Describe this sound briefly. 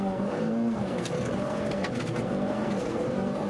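Opel Corsa rally car's engine heard from inside the cabin, revving up and dropping back over and over as the driver works the throttle and gears on a dirt stage, with a few sharp clicks.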